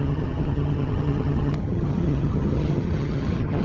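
Passenger ferry underway in rough water: a steady low engine drone mixed with the rush of the choppy sea along the hull.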